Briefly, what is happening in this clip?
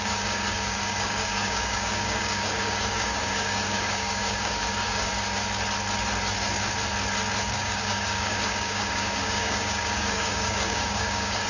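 Old belt-driven metal lathe running steadily, its chuck and workpiece spinning: a constant hum with a thin steady whine over a mechanical hiss.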